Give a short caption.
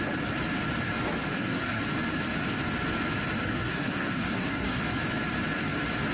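Steady whir of projection-booth machinery and cooling fans, with a constant high-pitched whine over a low rumble.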